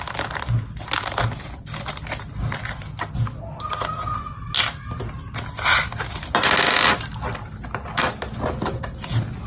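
Small square resin diamond-painting drills rattling in and out of small plastic bottles, with clicks of plastic caps and handling; a dense rattling burst, the loudest sound, comes about six and a half seconds in.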